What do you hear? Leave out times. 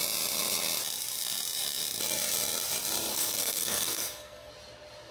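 Electric arc welding a steel tube to a steel base plate.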